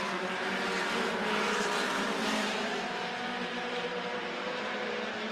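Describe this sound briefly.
Several short-track stock car engines running hard at racing speed, their pitch rising and falling together as the cars work the corners and straights.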